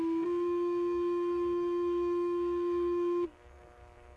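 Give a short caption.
Two-tone fire pager alert received on a Baofeng UV-5R scanner.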